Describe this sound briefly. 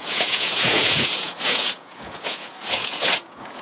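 Large plastic sack full of compost rustling and crinkling in repeated bursts as it is gripped and hauled.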